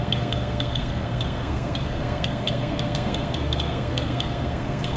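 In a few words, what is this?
Geiger counter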